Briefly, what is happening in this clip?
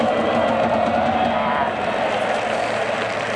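Large crowd of baseball fans in a cheering section shouting and chanting together, many voices at once, with a faint regular beat underneath, in a domed ballpark.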